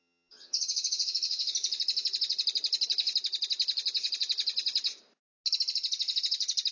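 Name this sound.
crested jay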